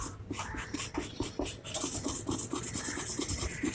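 Felt-tip sketch pen colouring on paper: faint, quick scratchy back-and-forth strokes, about four a second.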